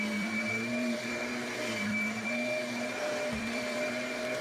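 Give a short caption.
Kirby Sentria upright vacuum cleaner switched on.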